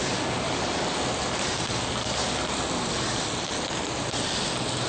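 Steady rush of wind and road noise from riding a bicycle on wet city streets, with a few short clicks in the middle.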